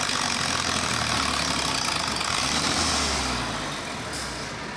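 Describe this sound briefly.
Oliver 99 tractor engine running hard under load as it pulls a weight sled, a steady note that slowly climbs and grows louder.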